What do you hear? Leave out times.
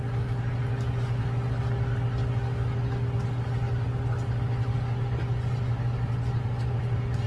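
A steady low mechanical hum.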